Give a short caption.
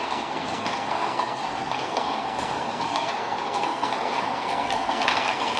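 Horse-drawn carriage approaching: hooves clopping and wheels rattling, growing steadily louder as it comes near.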